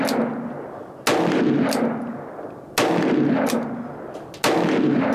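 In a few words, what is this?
revolver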